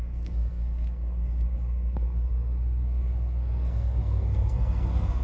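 Low, steady rumble of a car heard from inside the cabin, engine and road noise, swelling slightly near the end.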